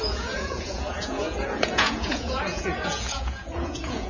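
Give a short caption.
Indistinct voices of people talking in a shop, with a few light clicks.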